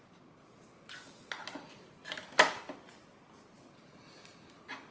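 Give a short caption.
Cardboard box and plastic sleeve of a makeup powder brush being pulled, crinkled and torn open by hand, in irregular spurts of crackling and rustling with short pauses.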